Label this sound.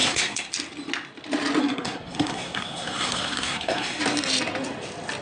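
toy car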